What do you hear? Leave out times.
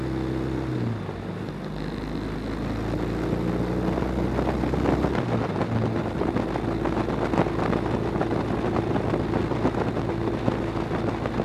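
Motorcycle engine running while riding, with wind noise on the microphone.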